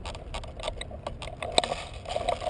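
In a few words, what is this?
airsoft gun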